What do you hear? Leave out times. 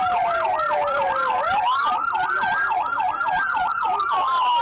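Two police sirens sounding at once.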